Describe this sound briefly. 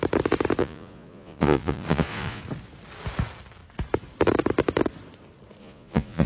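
Fireworks finale.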